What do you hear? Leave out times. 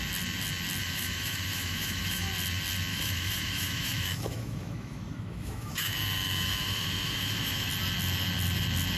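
Pen-style tattoo machine with a cartridge needle running with a steady high-pitched buzz while inking red colour into skin.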